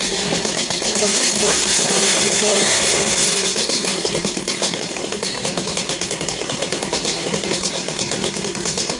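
Stihl 015L's small two-stroke chainsaw engine running with a rapid, even beat. It rises in speed and falls back once between about one and three seconds in, then holds a steady speed. It runs cleanly with its ignition points just cleaned and gapped at 15 thou.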